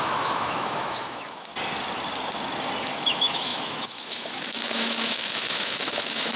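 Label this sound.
sizzling food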